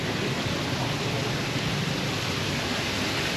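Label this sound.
ambient noise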